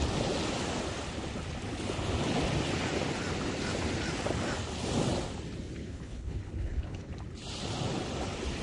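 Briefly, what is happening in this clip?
Ocean surf breaking and washing up on a sandy beach, rising and falling in swells.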